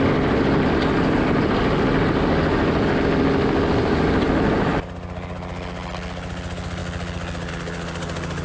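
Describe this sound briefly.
Helicopter engine and rotor noise heard from on board, loud and steady with wind noise.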